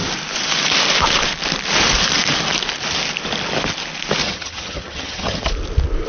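Dry leaf litter rustling and crackling under a hand as a king bolete (porcini) is worked loose and pulled from the forest floor, with small twig and leaf snaps and a louder rustle near the end.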